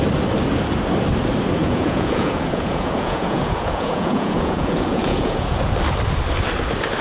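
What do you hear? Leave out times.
Wind rushing over an action camera's microphone, mixed with a snowboard's base and edge hissing and scraping over groomed snow during a descent. The sound is a steady rush.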